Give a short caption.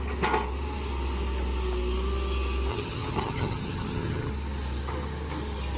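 Sunward SWE210 hydraulic excavator working at full power: the diesel engine runs under load and the hydraulic pump is howling, its whine wavering as the boom digs, swings and dumps.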